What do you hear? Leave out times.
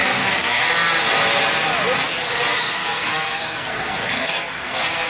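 Small 50cc two-stroke youth dirt bike engines revving up and down as the bikes ride past, with voices in the background.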